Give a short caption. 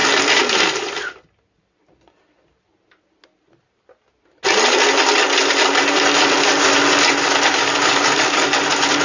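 Personal single-serve blender pulsed in four runs.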